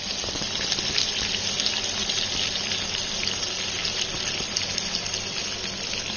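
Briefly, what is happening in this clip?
Fish frying in hot oil in a pan, a steady sizzling hiss.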